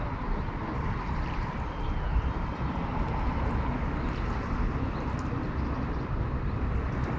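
Steady outdoor lakeside background with a low rumble and a few faint clicks.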